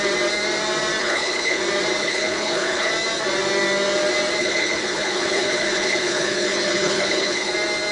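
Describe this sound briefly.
A superkart engine heard onboard at racing speed.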